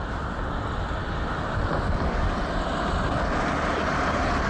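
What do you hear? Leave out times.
A vehicle driving past on the street.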